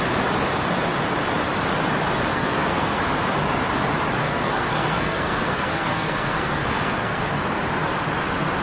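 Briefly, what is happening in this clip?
Steady road traffic noise, an even rumble with no single vehicle or train standing out.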